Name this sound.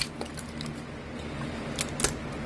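plastic print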